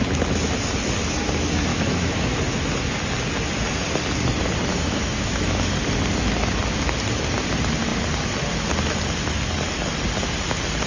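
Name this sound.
rain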